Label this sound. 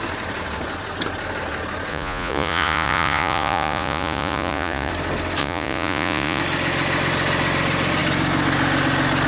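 diesel engine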